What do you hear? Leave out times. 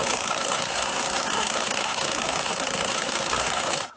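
Singer sewing machine running at speed, stitching a skirt hem.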